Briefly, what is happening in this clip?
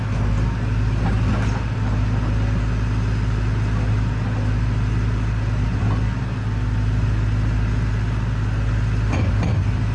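Hydraulic excavator's diesel engine running steadily.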